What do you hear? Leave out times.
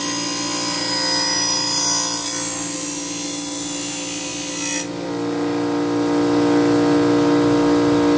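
Bench grinder fitted with MDF wheels running with a steady motor hum while a Gerber machete's edge is ground on the MDF grinding wheel, giving a loud hissing scrape.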